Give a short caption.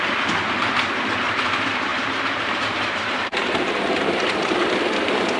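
Steady rail noise of a running train, wheels clattering over the track.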